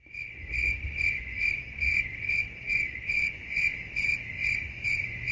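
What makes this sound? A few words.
cricket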